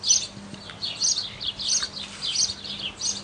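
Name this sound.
bird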